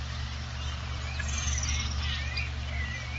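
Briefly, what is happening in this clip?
Several wild birds calling and singing: short chirps, chattering trills and a few quick descending whistles.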